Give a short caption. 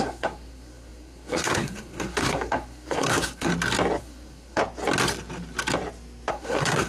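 A pinball playfield switch and the hanging target that trips it, worked by hand to test a freshly adjusted switch blade.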